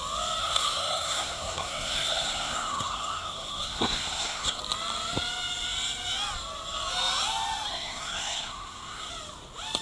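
FPV quadcopter flying, its motors and propellers whining with a pitch that rises and falls constantly as the throttle changes. A few faint clicks come around the middle.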